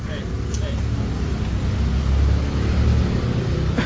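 A low steady background rumble that swells a little around the middle, with a voice trailing off at the very start.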